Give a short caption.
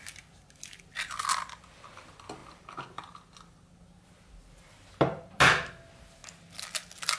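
Two eggs cracked into a ceramic bowl.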